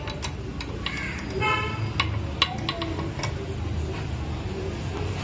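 Stainless-steel steamer pot and lid clinking and knocking as they are handled, several sharp metallic taps spread through, over a steady low hum. A brief horn toot sounds about a second in.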